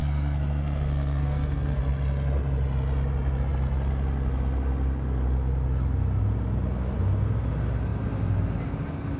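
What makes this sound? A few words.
tractor engine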